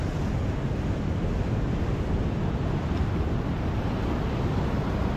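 Steady wash of ocean surf with wind noise on the microphone.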